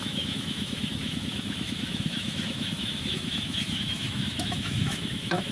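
Outdoor ambience beside a burning wood fire: a steady high hiss over a low rumble, with one short sharp pop about five seconds in.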